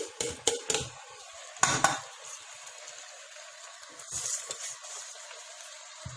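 Washed rice tipped into a pan of hot fried chicken masala and stirred in with a steel spoon: metal scraping and clinking against the pan, a louder rush about one and a half seconds in, then a steady sizzle.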